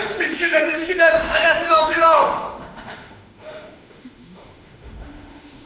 essen, zeche zollverein, pact - essen, zeche zollverein, pact, performance, jan lauwers & needcompany - the deer house
audio excerpt of a performance of the Jan Lauwers & Needcompany piece - the deer house at pact zollverein
soundmap nrw: social ambiences/ listen to the people - in & outdoor nearfield recordings